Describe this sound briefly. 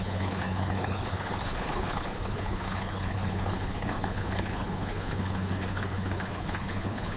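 Kubota DC-70 Plus combine harvester running steadily while cutting and threshing rice: a low, even diesel engine hum under a dense mechanical clatter.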